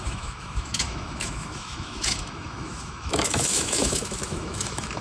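Dry bamboo culms and brittle leaf litter clicking and crackling as they are handled and pushed aside. A few isolated sharp clicks come first, then a burst of crisp crackling and knocking about three and a half seconds in.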